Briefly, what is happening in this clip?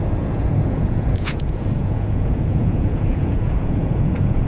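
Car driving at steady speed on an asphalt road, heard from inside the cabin: a constant low engine and tyre rumble, with a few light clicks.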